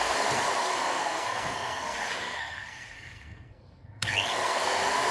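Corded electric drill's motor switched on, spinning up with a rising whine and running at full speed, then winding down when switched off about two and a half seconds in, and starting up again with another rising whine about a second and a half later. The drill running on the socket shows the newly wired socket is live and carrying load.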